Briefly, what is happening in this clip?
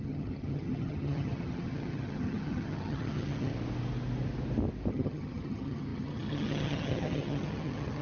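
Street traffic.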